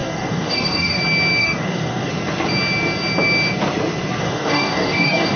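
Basement Watchdog battery-backup sump pump alarm beeping, one high beep about a second long every two seconds; the alarm is set off by the backup pump's float switch being tripped. A few light knocks and rustles from hands working in the sump pit, over a low hum.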